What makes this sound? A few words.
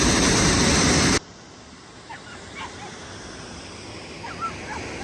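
waterfall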